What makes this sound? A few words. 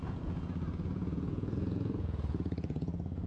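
motorcycle engine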